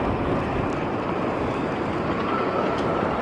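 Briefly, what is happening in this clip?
Strong wind buffeting the microphone outdoors.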